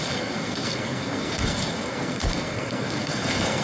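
Cut leafy branches and dry palm-leaf thatch rustling as they are handled and dragged. Two sharp knocks or cracks come about a second apart.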